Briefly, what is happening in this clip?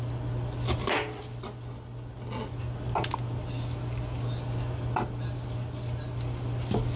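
A chef's knife chopping a red bell pepper on a plastic cutting board.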